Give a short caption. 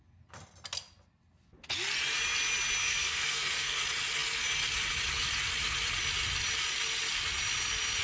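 A few faint knocks.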